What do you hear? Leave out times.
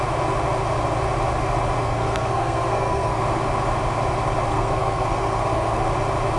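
Steady drone of an RC plane's E-flite Power 10 brushless electric motor spinning an 11x7 APC propeller in flight, under an even rushing hiss, unchanging in pitch and level.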